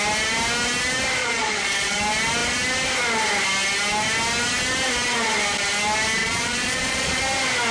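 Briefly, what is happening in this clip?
Supercharged 50cc single-cylinder two-stroke engine running hard at high revs on a dyno, held under load by the retarder. Its pitch wavers up and down continuously as the revs shift, with a strong hiss above the engine note.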